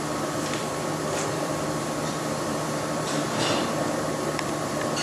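Steady background hum of a running machine, with faint rustles and a light click about four and a half seconds in.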